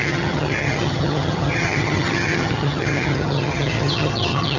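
Birds calling: a string of short harsh calls, then a fast run of about five downward-sweeping chirps near the end, over a steady low hum.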